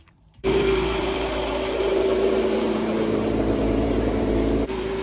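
An electric posho mill running as it grinds maize into flour: a loud, steady machine drone with a constant hum, starting abruptly under a second in.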